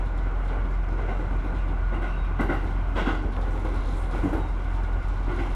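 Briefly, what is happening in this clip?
Diesel railcar running along single track, heard from the driver's cab: a steady low rumble with the clack of the wheels over rail joints coming irregularly throughout.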